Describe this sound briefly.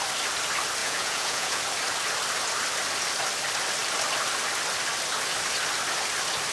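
Heavy rain falling steadily: a dense, even hiss of drops striking surfaces.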